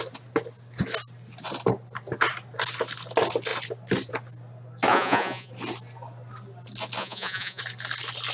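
Foil trading-card pack being crinkled and torn open by hand, with irregular crackling rustles that grow dense in the last few seconds; a steady low hum underneath.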